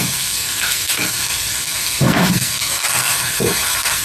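Dosa batter frying in butter in a pan, a steady faint sizzle, with a handful of soft knocks and taps spread through it.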